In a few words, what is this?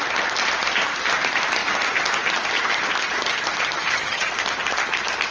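audience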